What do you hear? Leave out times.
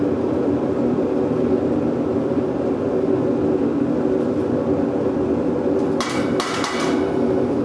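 Homemade forced-air propane casting furnace running steadily, its microwave-oven blower and burner giving a constant hum.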